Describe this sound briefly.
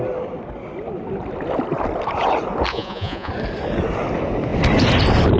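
Ocean shore-pound waves sloshing and breaking right at the water's surface.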